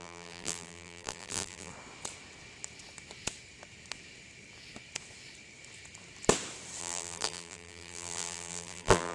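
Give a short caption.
Dry bamboo stalks burning in a campfire, bursting with sharp pops at irregular times, some loud, over a steady crackle of burning. The pops come from sealed bamboo sections bursting as the air and moisture trapped inside heat up.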